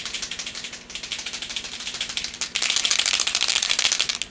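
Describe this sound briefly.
Plastic-bodied Sharpie poster paint marker shaken hard, the mixing ball inside rattling rapidly to mix the gold paint.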